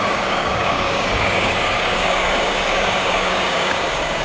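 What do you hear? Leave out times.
Magnetic-base drill's motor running steadily at speed.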